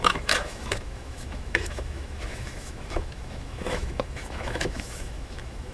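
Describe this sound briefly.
Stiff cardboard pages of a ring binder turned one after another by hand: short rustles and scrapes, with scattered light clicks and taps of card against card.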